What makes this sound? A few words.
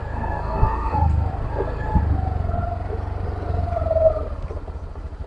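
car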